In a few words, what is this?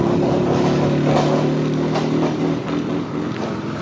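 motorcycle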